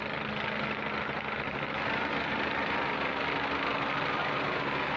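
Helicopter flying low overhead, its rotor and engine making a steady, continuous drone.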